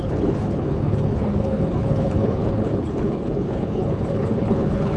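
Steady road and engine noise of a moving vehicle, heard from inside as it drives along, with a faint steady whine that rises slightly in pitch near the end.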